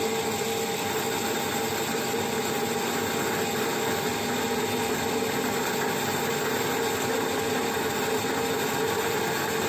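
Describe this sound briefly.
Aircraft vertical gyro's electric spin motor running at about 21,000 RPM, its operating speed for holding level.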